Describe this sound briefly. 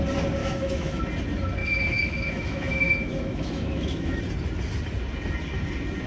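Freight train container wagons rolling past: a loud, steady rumble of steel wheels on rail with a thin, steady wheel squeal throughout.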